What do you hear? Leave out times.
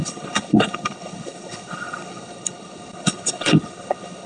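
Light, irregular clicks and taps of small wooden pieces (a thin wooden block and sticks) being handled, pressed together and set down on a cutting mat.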